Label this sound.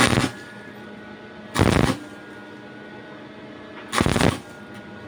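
arc welding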